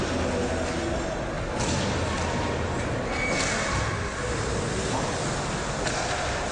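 Ice hockey game in an arena: a steady rumble of rink noise and spectator chatter, with several sharp clacks of sticks and puck.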